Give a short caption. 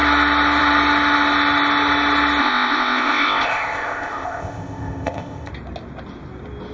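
Hot air gun running.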